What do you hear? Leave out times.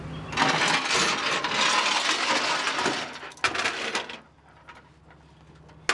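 A tie-down strap with metal hooks and chain is pulled and dragged across the metal deck of a flatbed tow truck.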